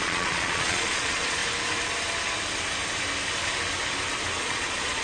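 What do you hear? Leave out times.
Band sawmill cutting lengthwise through a teak log: the blade and its drive machinery run with a steady, unbroken mix of machine noise and sawing hiss.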